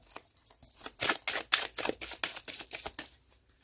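A deck of oracle cards being shuffled by hand: a quick run of card flicks and rustles, pausing briefly near the end.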